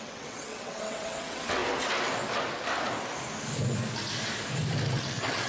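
Radio-controlled touring cars racing on an indoor carpet track, their electric motors whining in overlapping rising and falling pitches as they pass. The sound grows louder about one and a half seconds in.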